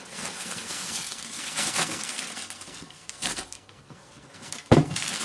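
Corrugated cardboard shipping box rustling and scraping as the box is handled and the foam-packed cassette deck is taken out of it, with one heavy thud about five seconds in, the loudest sound.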